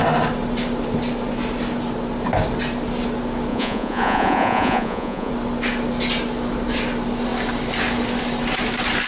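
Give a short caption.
Handling sounds while a cold process soap loaf and its paper liner are moved and positioned on a soap log splitter's tray: paper rustling.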